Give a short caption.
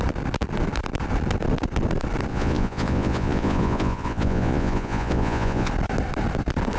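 Riding noise on a BMW F900R motorcycle: wind rushing and crackling on the helmet microphone over the parallel-twin engine running at road speed.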